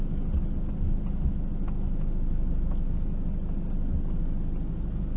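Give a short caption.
Hymer ML-T 580 camper's engine idling steadily, a low rumble heard from inside the cab.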